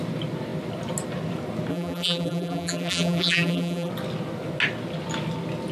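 People chewing fried chicken close to the microphone: scattered wet smacks and sharp little clicks of mouths and crispy skin, several of them between about one and a half and four and a half seconds in.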